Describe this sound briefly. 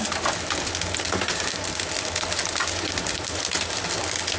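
Wood fire crackling in a narrow-gauge steam locomotive's firebox: many irregular sharp crackles over a steady low hum.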